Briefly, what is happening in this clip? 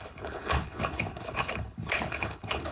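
Hands fitting the plastic parts of a radio-controlled truck back together: irregular small clicks, taps and rattles.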